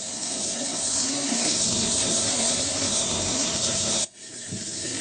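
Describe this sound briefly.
Tap water running into a bathroom sink as a steady hiss, for lathering and rinsing during face washing.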